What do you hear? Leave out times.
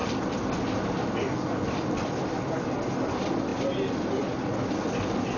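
Tram running along street track, heard from inside the car: a steady rumble of wheels on rails with a droning hum, broken by frequent clicks of rail joints.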